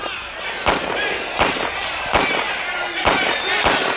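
Scattered gunshots, five sharp cracks at uneven gaps of about half a second to a second, over a faint background of voices.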